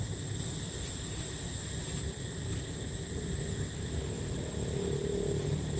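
Outdoor ambience: a steady high-pitched insect drone over a low rumble, with a faint hum joining in the second half.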